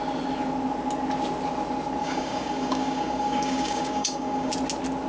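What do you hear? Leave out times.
A few sharp clicks and taps from small parts of a disassembled phone being handled and pressed on a table, over a steady background hum.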